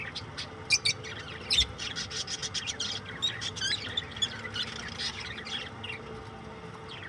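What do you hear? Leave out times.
Caged lovebirds chirping and squawking.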